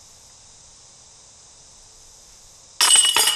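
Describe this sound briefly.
Steady high-pitched insect buzz.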